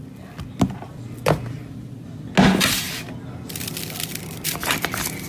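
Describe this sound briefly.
Kitchen handling noises on a metal sheet pan.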